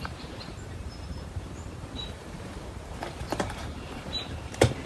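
Scattered footsteps crunching on fallen plaster and broken lath, with one sharper crunch near the end. Small birds chirp faintly a few times.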